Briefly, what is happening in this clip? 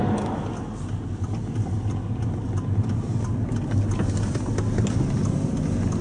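Steady engine and road noise of a moving vehicle heard from inside its cab, a continuous low rumble from the tyres and drivetrain while cruising.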